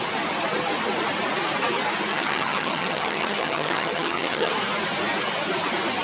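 Steady, even hiss of background noise, with no distinct calls or knocks standing out.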